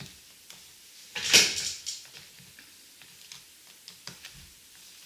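Small plastic clicks and taps of LEGO pieces being handled and pressed together, with one short, louder rustle about a second in.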